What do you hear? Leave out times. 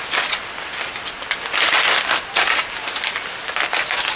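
Face mask sachets crinkling in several short, irregular bursts as they are handled and pushed into a cosmetic bag.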